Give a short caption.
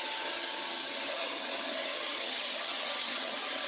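Electric stone-cutting circular saw cutting marble.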